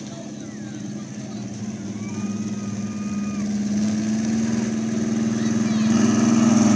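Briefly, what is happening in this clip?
A mud-bog vehicle's engine running hard at high revs.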